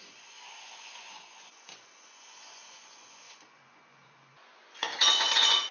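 Handheld battery milk frother whirring steadily as it whisks milk and cheese powder in a glass measuring cup, for nearly four seconds. Near the end, a loud clatter of ice cubes dropping into a ribbed glass tumbler.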